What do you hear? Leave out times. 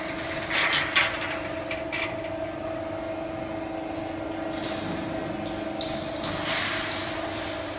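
QC12K hydraulic swing-beam shearing machine running, its hydraulic pump and motor giving a steady hum.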